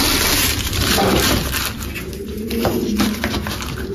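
Thin plastic bag crinkling and rustling as it is handled and squeezed by hand.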